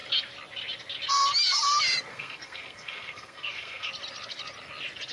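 Male green pheasant giving its loud, harsh two-note crow, about a second in.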